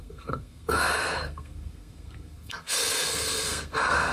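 A woman taking three long, airy breaths through the mouth, the hard breathing of someone enduring the burn of a super-hot chili chip. A short click sounds just after two seconds in.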